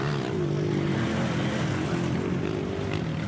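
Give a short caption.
Quad (ATV) engine revving up and down over and over, its pitch rising and falling, as it drags a load on a tow rope through mud.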